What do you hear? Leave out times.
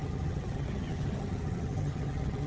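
Fishing boat's engine running steadily underway, a deep, even drone with a steady hum.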